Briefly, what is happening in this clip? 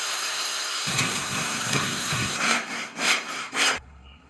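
A rapid string of short handling and tool noises, rubbing and scraping, each snatch starting and stopping suddenly.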